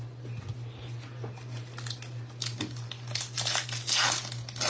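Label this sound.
card pack wrapper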